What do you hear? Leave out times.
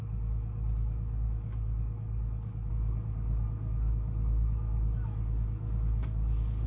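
Steady low machinery drone inside a trawler yacht's pilot house.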